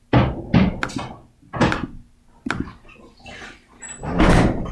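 Household knocks and thunks, about five sharp ones in the first three seconds, then a louder, longer noisy sound about four and a half seconds in.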